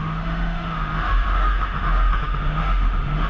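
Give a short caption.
An 800 cc two-stroke snowmobile engine running under way.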